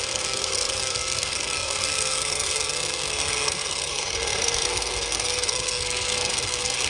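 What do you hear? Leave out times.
Small two-stroke model engines with tuned pipes on a multi-engine RC micro-pulling tractor, running at high revs with a buzzing tone.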